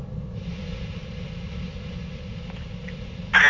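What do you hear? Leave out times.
Launch-control radio loop in a pause between callouts: a steady low rumble and hiss.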